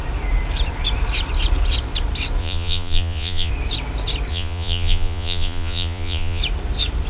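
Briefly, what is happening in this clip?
Common kestrel nestlings cheeping.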